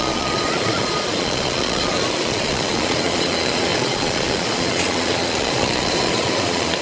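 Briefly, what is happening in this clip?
Fast, muddy mountain river rushing loudly below a suspension bridge.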